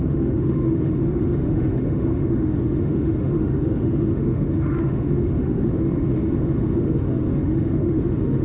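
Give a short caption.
Boeing 737 MAX 8 cabin noise heard from a window seat: a loud, steady, low drone of the CFM LEAP-1B engines and airflow, unchanging throughout, as in flight.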